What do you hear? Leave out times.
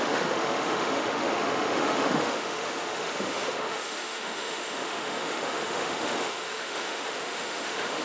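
Steady rushing air noise from a large drum fan in a workshop, its loudness easing and swelling.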